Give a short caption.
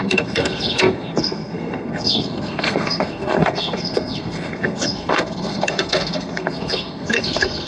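Irregular clicks, clinks and knocks of hand work on metal car parts: horn brackets and fixings being handled and fitted.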